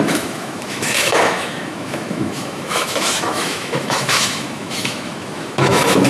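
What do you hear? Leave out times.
Handling noises as a cross-stitch project is put down and the next one picked up: scattered knocks and clicks with some rustling.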